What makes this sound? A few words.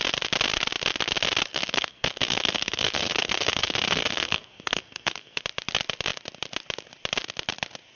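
firework fountain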